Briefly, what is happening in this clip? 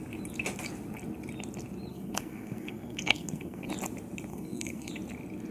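A three-day-old mini piglet lapping and sucking milk from a plate as it learns to drink from a saucer: soft, irregular wet smacking clicks, over a low steady hum.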